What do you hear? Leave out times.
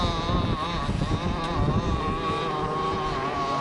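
Radio-controlled model speedboat's fuel engine running flat out with a steady high whine as the boat skims across the water.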